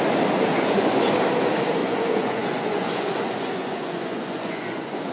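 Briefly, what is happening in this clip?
New York City Subway trains, an R44 and a fluted stainless-steel R32, arriving at an underground station: a loud steady rumble and clatter of wheels over rail joints, with a motor whine that falls in pitch as the trains slow.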